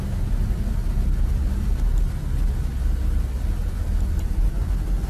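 Loud, steady low rumble with an even hiss over it.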